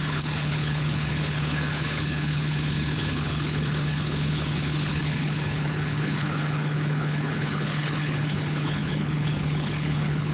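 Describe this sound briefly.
A steady low hum that does not change over the whole stretch, over faint street background noise.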